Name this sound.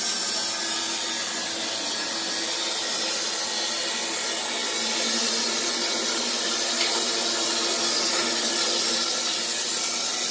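band sawmill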